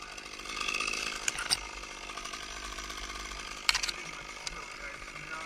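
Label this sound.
chainsaw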